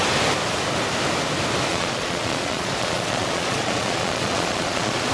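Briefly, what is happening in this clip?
Steady rush of a rocky creek's cascades, water pouring and splashing over boulders, its level stepping slightly up and down a few times.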